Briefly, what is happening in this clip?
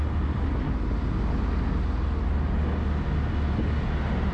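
Steady low rumble of the ro-ro ferry MV Earl Sigurd's engines and machinery running.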